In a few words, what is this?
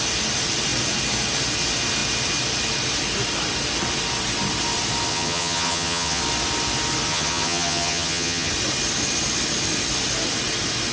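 milling machine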